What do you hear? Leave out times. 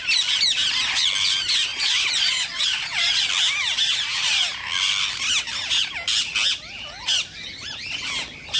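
A large flock of Indian ringneck parakeets screeching together in a dense, unbroken din of shrill calls.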